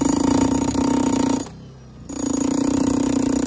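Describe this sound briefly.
Hilti TE 2000-AVR electric demolition hammer chiselling into a concrete slab.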